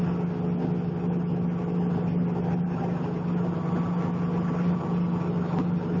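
PE film agglomerator running, its motor and rotor blades spinning inside the blue drum as plastic film is fed in, making a loud, steady hum.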